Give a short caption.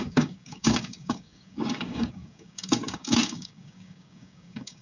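Small hand rake scraping old peat-based potting soil out of a ficus ginseng's root ball, in short scratchy spells with sharp clicks as crumbs of soil drop onto a plastic tray.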